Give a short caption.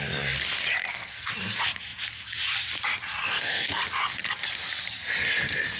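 Pit bull panting with its mouth open while a cotton T-shirt is pulled over its head, the cloth rustling.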